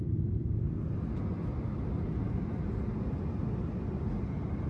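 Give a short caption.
Steady cabin noise inside a Boeing 737-900ER in flight: the low rumble of its CFM56 engines and rushing airflow.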